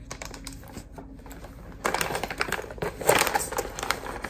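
Computer keyboard typing: a few faint clicks, then rapid, irregular key clicks from about two seconds in.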